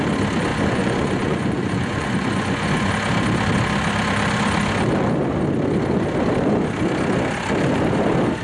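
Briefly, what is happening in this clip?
John Deere 6130R tractor's four-cylinder diesel engine running steadily while the tractor is driven.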